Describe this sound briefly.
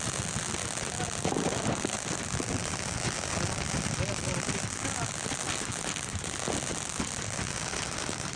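Ground firework fountains hissing steadily as they spray sparks, with scattered crackles and a couple of sharper pops.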